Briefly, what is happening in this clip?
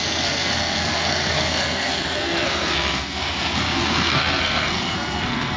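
Walkera V370D05 electric RC helicopter running its main and tail rotors: a steady high motor whine with rotor blade noise, shifting in pitch and level a few times as it spins up and lifts off.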